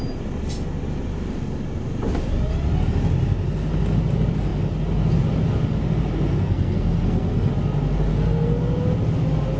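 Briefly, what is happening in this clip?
Volvo B5TL double-decker bus's four-cylinder diesel engine heard from inside the moving bus, with road noise, its pitch sliding down and up as it changes speed.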